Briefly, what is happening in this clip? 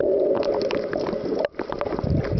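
Water moving around a submerged camera: muffled, irregular gurgling swells with low rumbling, and a few sharp knocks.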